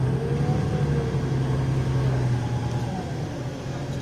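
A 2007 New Flyer D40LF transit bus under way, heard from inside the cabin: its 8.9-litre Cummins ISL diesel engine drones steadily, louder just after the start, with a fainter whine that rises and falls in pitch.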